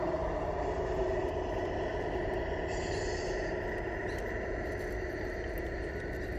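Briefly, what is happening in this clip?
A 1:14 scale Tamiya RC semi-truck (Kenworth King Hauler) driving past, running with a steady engine-like hum.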